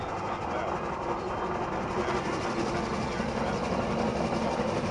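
Fowler steam roller running past close by, a steady dense mechanical noise that grows louder over the second half.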